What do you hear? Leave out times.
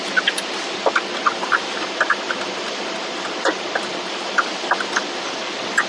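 Precision screwdriver turning small screws through a metal mounting plate into plastic trim: scattered light clicks and ticks.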